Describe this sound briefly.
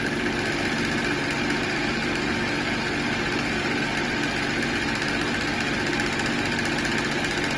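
Home-movie film projector running: a steady motor and fan hum that does not change across the picture's cuts.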